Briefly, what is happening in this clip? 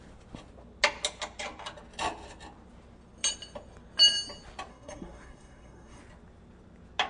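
Steel pry bar clinking and scraping against the rear lower control arm and its frame bracket as the bolt holes are levered into line.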